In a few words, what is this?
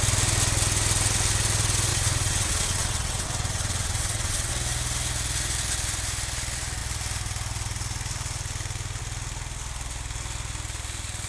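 garden tractor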